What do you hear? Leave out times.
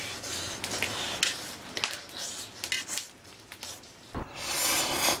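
Ramen noodles being slurped and chewed noisily, with light clinks of utensils on a metal pot and lid.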